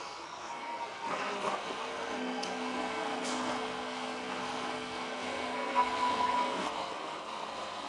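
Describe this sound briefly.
Lely Astronaut A4 robotic milking machine at work: a steady mechanical whir from its arm motors and spinning teat-cleaning brushes, with scattered clicks.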